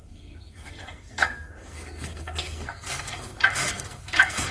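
Scattered light metal clinks and knocks, a few with a brief ring, as a chain-slung engine is jacked up on an engine crane, over a low steady hum.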